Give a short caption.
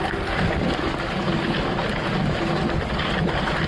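Wind buffeting the microphone over the rumble of a mountain bike rolling along a trail, with scattered short rattles and knocks.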